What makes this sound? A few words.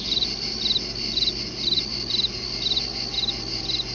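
insects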